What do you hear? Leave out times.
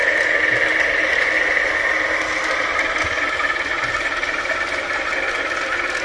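Simulated diesel-locomotive engine sound from a model-train DC controller's built-in sound module, played through its small speaker, mixed with the HO-scale CC201 model locomotive running on the track.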